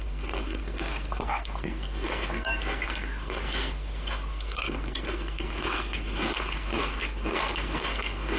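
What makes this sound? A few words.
chewing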